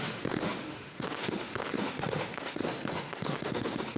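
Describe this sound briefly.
Miracle Fireworks Minigun Blaster, a 200-shot roman candle barrage, firing in rapid succession: a dense stream of pops with a few brief lulls.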